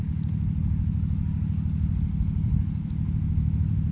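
Steady low drone of an engine running evenly, with a couple of faint light clicks.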